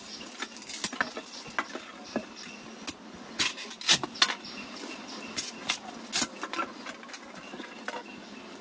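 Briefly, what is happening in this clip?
Scattered light clicks, taps and snaps of dry bamboo kindling being split and handled with a knife, irregular and faint.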